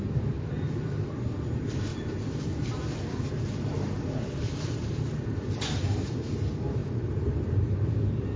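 Steady low rumble of kitchen machinery running, with a brief plastic-bag crinkle about six seconds in as the bag of grated cheese is handled.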